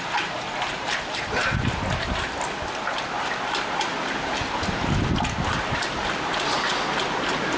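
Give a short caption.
Red-hot forged steel hammer head being quenched and swirled in a bucket of liquid: a steady sizzle full of fine crackling from the boiling at the steel, with the liquid sloshing now and then.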